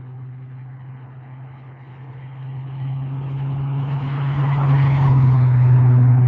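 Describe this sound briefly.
BMW E46 325i's M54B25 straight-six, fitted with Schmiedmann headers and an RM Motors rear muffler, driving past at a steady cruise: a steady low exhaust drone.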